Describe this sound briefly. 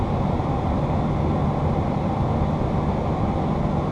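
Steady cockpit noise of a Boeing 737-800 taxiing, its engines at idle, with a low hum.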